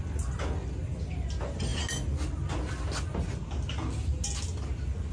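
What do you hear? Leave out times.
Scattered clinks and taps of spoons, bowls and eggshells on a metal table as balut eggs are cracked and shelled.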